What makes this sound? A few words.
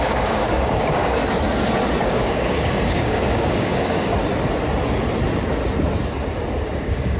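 diesel railcar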